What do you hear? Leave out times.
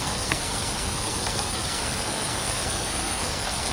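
Steady ambient background noise with a constant high-pitched whine, like insects.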